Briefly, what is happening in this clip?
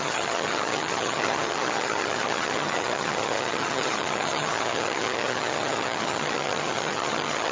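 Steady rushing of muddy floodwater gushing from a concrete culvert pipe into a stream, the flow swollen by the first flood after the dry season.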